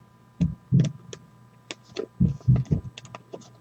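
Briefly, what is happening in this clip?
Hands handling trading cards and their packaging: a run of light clicks and taps.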